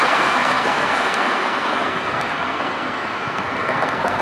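Passenger train running away down the track, its rolling noise fading steadily as it recedes, with a few faint ticks about four seconds in.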